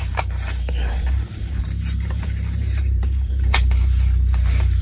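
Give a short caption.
Cardboard and plastic packaging being handled and pulled at.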